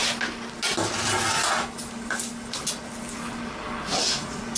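Kitchen clatter: metal pots, pans and utensils knocking and scraping in a string of short clanks, over a faint steady hum.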